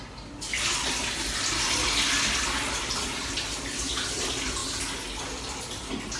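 Kitchen tap water running into the sink over a pot of boiled beans as they are rinsed with cold water to cool them. It starts about half a second in and slowly eases, with a few light clinks of the pot.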